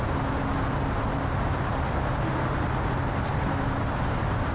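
Steady low rumble and hiss of outdoor background noise, unchanging throughout, with no distinct events.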